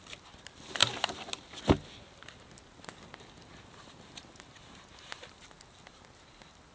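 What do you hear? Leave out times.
Footsteps and rustling on a moss- and lichen-covered forest floor, with a few knocks of wood as a cut log and an axe are dropped onto the ground.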